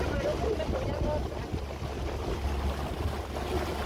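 Wind rumbling on the microphone aboard a moving boat, with water noise and faint voices in the background.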